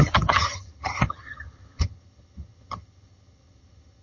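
A cluster of short clicks and knocks in the first second, then single clicks about a second apart.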